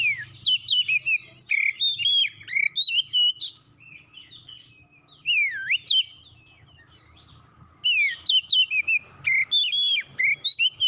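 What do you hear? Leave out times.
Oriental magpie-robin singing in full voice.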